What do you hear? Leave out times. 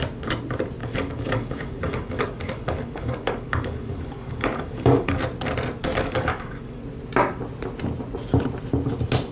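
Irregular hard plastic clicks and light knocks from a Ryobi string trimmer's head as the bump knob is unscrewed and the line spool pulled out, with a few sharper knocks along the way.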